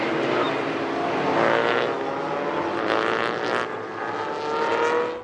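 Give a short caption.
A pack of race cars accelerating together, many engines revving up through the gears at once, their pitches rising and overlapping.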